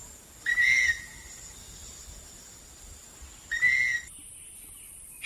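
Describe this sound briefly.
Ratchet-tailed treepie calling.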